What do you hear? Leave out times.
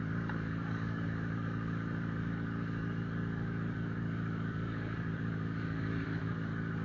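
Suzuki Bandit 650N's inline-four engine running at steady riding revs, heard from a camera mounted on the bike.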